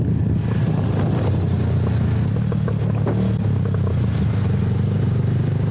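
Motorcycle engine running at a steady cruise, heard from the rider's seat, with road and wind noise.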